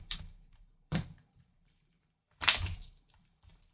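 Plastic shrink-wrap being torn and pulled off a cardboard trading-card box: a few short crackles, then a longer crinkle about two and a half seconds in and more crackling near the end.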